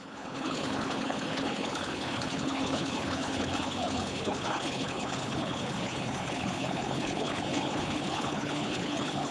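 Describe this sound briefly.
Indistinct voices talking over a steady low mechanical hum, with no clear words.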